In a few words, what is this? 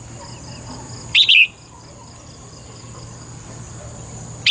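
bulbul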